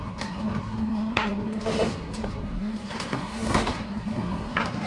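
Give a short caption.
Woodwork and loose things inside a rolling boat knocking and clattering in a storm, over a steady low hum.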